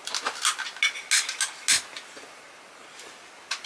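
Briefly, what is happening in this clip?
A long-reach candle lighter clicking as it is triggered and a frosted glass candle jar clinking as it is handled, in scattered sharp clicks and taps.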